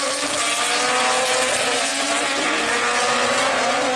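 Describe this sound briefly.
Several Super 1600 rallycross cars racing, their small naturally aspirated 1.6-litre four-cylinder engines revving hard and rising and falling in pitch through gear changes and corners.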